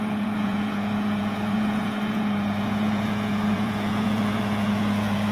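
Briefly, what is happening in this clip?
Caterpillar D6R XL bulldozer's diesel engine running steadily as the dozer pushes earth and brush with its blade.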